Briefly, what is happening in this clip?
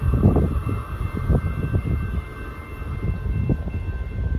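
A passenger train rolling away into the distance, its low rumble gradually fading.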